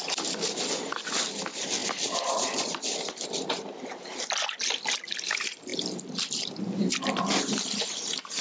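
Hands squeezing and kneading wet fishing groundbait in a plastic bowl, making an irregular run of wet squelches and crackles. The bait is being wetted into a loose 'soup' mix.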